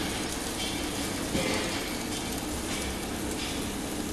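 Steady mechanical rumble and clatter of a submerged arc welding rig at work, the LPG cylinder body turning on its rotator while the seam is welded under the flux.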